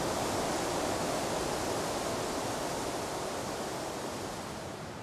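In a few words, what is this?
wind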